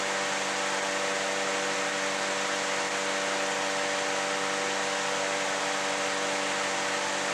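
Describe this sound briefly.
Steady background hiss with a constant low electrical hum under it, unchanging throughout, with no distinct sounds on top.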